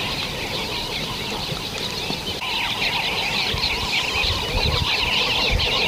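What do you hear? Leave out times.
Outdoor ambience of many small birds chirping, over a low wind rumble.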